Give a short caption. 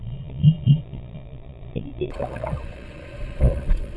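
Muffled underwater sound from an underwater camera.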